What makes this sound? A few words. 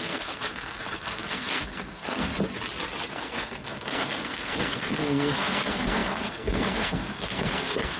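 plastic bag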